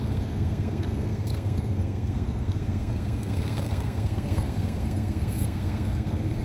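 Steady low rumble on the water around a small wooden boat, with a few faint light clicks as a cast net is gathered up for throwing.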